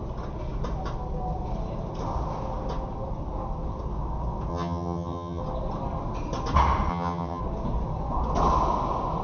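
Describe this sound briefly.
Racquetball rally: the hard rubber ball cracking off racquets and the court walls in repeated sharp smacks that echo around the enclosed court, over a steady low rumble.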